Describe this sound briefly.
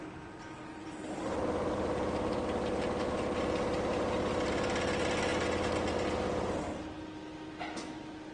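Mammut Select VMK 250 CNC 601 multi-needle double lock chainstitch quilting machine stitching at speed.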